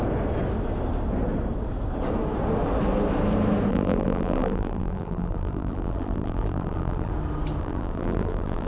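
Fishing boat's engine running as a steady low rumble, its note shifting a few times in the middle.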